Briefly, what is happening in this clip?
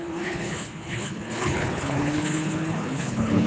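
Car engines revving hard while drifting: the pitch swings up and down over and over.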